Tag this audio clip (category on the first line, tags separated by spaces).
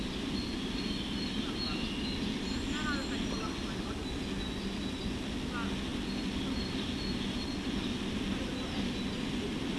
Soundscapes > Nature
alice-holt-forest nature natural-soundscape artistic-intervention raspberry-pi soundscape sound-installation modified-soundscape weather-data phenological-recording data-to-sound Dendrophone field-recording